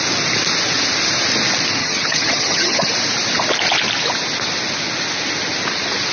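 A hooked fish splashing at the water's surface as it is reeled in: a few light splashes and ticks, most of them about three to four seconds in, over a steady faint hiss.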